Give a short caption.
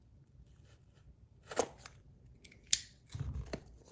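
Corrugated cardboard box being torn open by hand.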